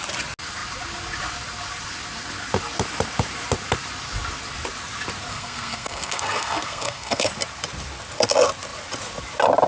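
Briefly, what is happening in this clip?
Light crackling over a steady hiss.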